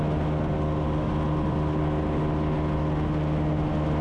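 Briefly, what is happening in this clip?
A 125cc single-cylinder motorcycle engine holding a steady drone at constant cruising speed, with wind and road noise under it.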